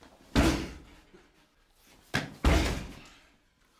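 Two heavy kicks against an entry door held shut by an OnGARD floor-mounted door brace, about two seconds apart, each a loud bang that rings out for about a second; the second kick has a lighter knock just before it. The door holds against the brace.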